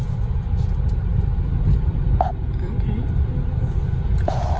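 Car interior noise while driving slowly: a steady low engine and tyre rumble heard from inside the cabin.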